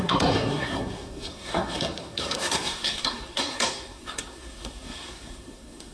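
Metal clanks and clicks from the doors of a cast-iron wood stove being worked by hand: a loud clank at the start as the firebox door is latched shut, scattered knocks, then two sharp clicks close together about three and a half seconds in as the lower ash door is unlatched and opened.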